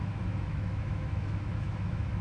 Colombarium ventilation 2
Fête des Morts
Cimetière du Père Lachaise - Paris
Ventilation, grille murale opposée